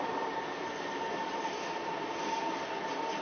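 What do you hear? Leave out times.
SMRT old-generation (C151) metro train running on elevated track, with a steady high-pitched whine over the rumble of the cars.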